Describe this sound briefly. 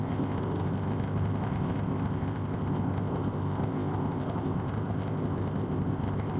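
The four Wright R-3350 radial piston engines of the B-29 Superfortress "Doc" running with a steady propeller drone as the bomber lands and rolls out.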